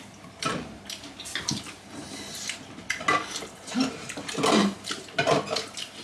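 Dishes and utensils clinking and knocking, among them a rice paddle scraping and tapping in an electric rice cooker's inner pot as rice is scooped out. The knocks come irregularly, the loudest a little under five seconds in.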